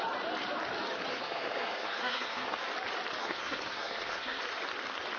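Studio audience applauding and laughing in response to a joke's punchline.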